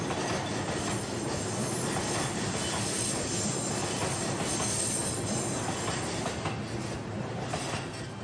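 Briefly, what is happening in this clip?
JR Ome Special Rapid train, an E233-series electric commuter train, running across a steel girder bridge: a steady rumble with clickety-clack from the wheels over rail joints and a faint high wheel squeal.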